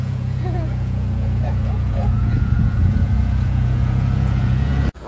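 Auto-rickshaw engine running steadily as it drives, heard from inside the open cabin, with faint voices in the background. It cuts off suddenly near the end.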